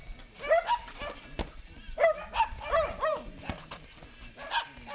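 Short, high animal calls that rise and fall, coming in quick clusters about two and three seconds in and again near the end, with a few sharp knocks in between.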